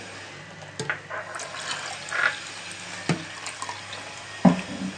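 Water splashing and dripping in a stainless-steel mixer-grinder jar of curd, with a few scattered clinks. A louder knock comes near the end.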